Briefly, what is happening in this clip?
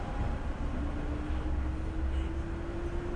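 Yurikamome rubber-tyred automated guideway train running, heard inside the car: a steady low rumble with a motor whine that rises slowly in pitch.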